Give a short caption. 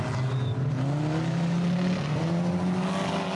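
Several stock car engines racing on a dirt track, their pitch rising and falling as the cars rev through the bends and pass by, with many engines overlapping.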